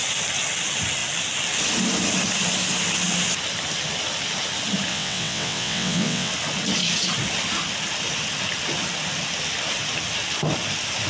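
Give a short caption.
Squid simmering in a wok in its own bubbling liquid, with a steady sizzling hiss.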